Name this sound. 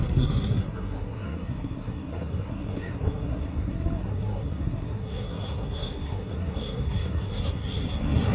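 armoured vehicle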